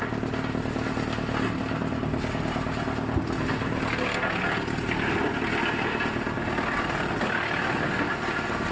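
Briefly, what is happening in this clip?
Electric drum-type wood chipper running loud and steady as it chips branches fed into it, with occasional sharp knocks.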